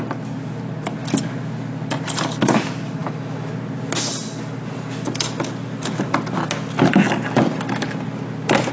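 Blue crabs scrabbling in a plastic tub, with irregular knocks, clicks and scrapes of claws and legs against the plastic. The knocks are busiest and loudest about six and a half seconds in. A steady low hum runs underneath.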